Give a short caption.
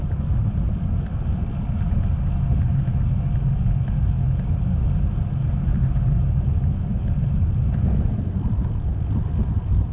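Heavy wind buffeting and rumble on the microphone while riding.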